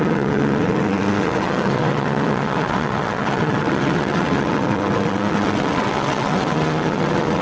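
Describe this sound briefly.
Supercharged 2019 Mustang GT's 5.0-litre V8 accelerating through the gears, heard from inside the cabin. The engine note rises in pitch.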